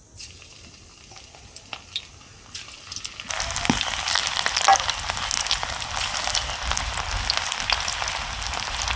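Battered chicken pakora deep-frying in hot oil in a wok: after a quiet start, a sizzle starts about three seconds in with a few sharp crackles and pops, then settles into a steady frying hiss.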